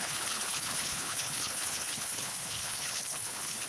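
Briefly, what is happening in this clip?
Ground masala paste of mustard, garlic, tomato and chilli frying in hot oil in a kadhai: a steady sizzle that slowly dies down.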